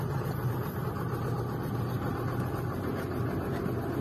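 Sumitomo crawler excavator's diesel engine idling steadily.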